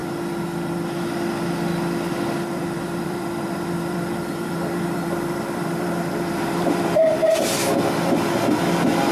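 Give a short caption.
Class 345 Aventra electric multiple unit, first with a steady hum at the platform.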